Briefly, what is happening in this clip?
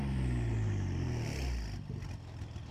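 A BMW F82 M4's twin-turbo straight-six, run through an ARMYTRIX aftermarket exhaust, revved hard again and again while the car stands still. Each rev shoots up and falls away, with sharp cracks at the top of several.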